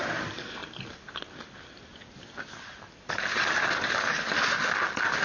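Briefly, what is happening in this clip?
Popcorn crunched and chewed close to the microphone, in spells of sharp crackly bites with quieter gaps between.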